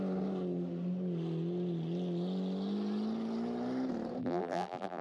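A sports car's engine held at steady high revs for about four seconds, then let drop and revved in a string of quick rises and falls near the end.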